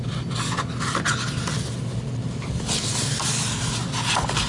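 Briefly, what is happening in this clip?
Paper pages of a hardcover book being turned and handled: several soft rustles and scrapes, with a couple of short sharp clicks, over a faint steady hum.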